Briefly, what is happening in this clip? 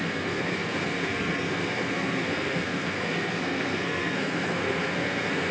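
Steady jet engine and rushing airflow heard from inside the cockpit of a jet aircraft in flight.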